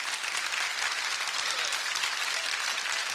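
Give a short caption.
Audience applauding steadily: the dense, even clatter of many hands clapping.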